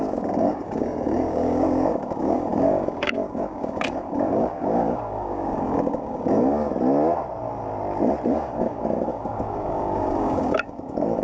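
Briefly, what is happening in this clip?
KTM 300 XC-W two-stroke dirt bike engine working up a steep rocky climb, its pitch rising and falling as the throttle is worked.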